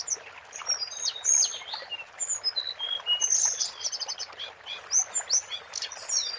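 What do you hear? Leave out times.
Tledekan gunung, a blue flycatcher, singing a continuous stream of fast, high twittering phrases, chirps and trills with no pause, over a steady faint hiss.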